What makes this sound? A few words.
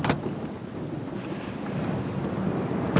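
thunderstorm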